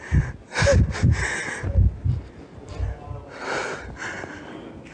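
A man weeping close to a clip-on microphone: several short, sharp sniffs and gasping sobs. He is choked up and unable to go on reciting the Quran.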